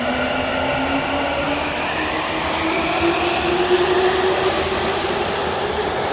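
Subway train pulling out and accelerating: its electric traction motors give a whine that rises steadily in pitch over the rumble of the cars rolling along the track.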